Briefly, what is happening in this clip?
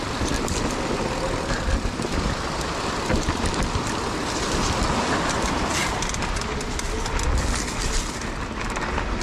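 Mountain bike being ridden over a rocky dirt trail: tyres on dirt and rock and the bike rattling, with irregular clicks and knocks.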